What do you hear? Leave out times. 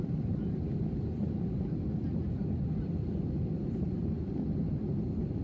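Cabin noise of an Airbus A321 airliner during the climb after takeoff: a steady, deep rumble of engines and rushing air, heard from a seat by the wing.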